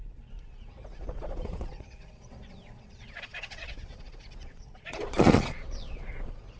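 Forest ambience of bird calls: several short, falling chirps, with one louder, harsh call about five and a half seconds in.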